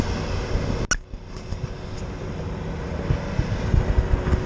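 Handling noise from a small camera being grabbed and tipped over on a concrete wall: one sharp click about a second in, then a series of low bumps and knocks near the end, over a steady low rumble.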